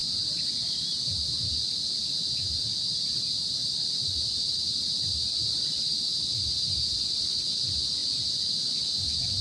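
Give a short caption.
Steady chorus of insects, a constant high-pitched drone that never lets up, over a low, uneven rumble.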